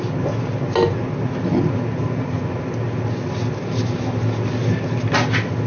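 A slotted spatula clacks once on a wooden cutting board about a second in. Then comes soft handling as a cabbage leaf is rolled around rice filling, with a few light clicks near the end, over a steady low hum.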